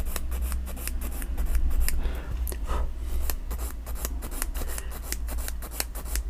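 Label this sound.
sanding stick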